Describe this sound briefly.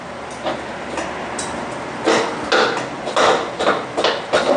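Metal tongs clinking and tapping against a glass baking dish and glass canning jars as chunks of cooked beef are lifted out and dropped into the jars: a string of sharp clinks, some with a short glassy ring.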